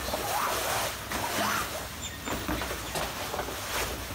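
Karate belt and gi rustling and swishing as the belt is untied and pulled off the waist: a string of faint fabric swishes and rubs.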